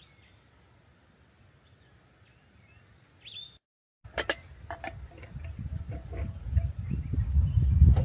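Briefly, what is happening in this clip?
Small birds chirping in short calls, with a few sharp clicks, over quiet open-air ambience.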